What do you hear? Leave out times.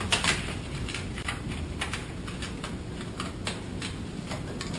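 Irregular clicks and crinkling of aluminum foil sealing tape being handled and pressed into a corner of foil-faced foam insulation board.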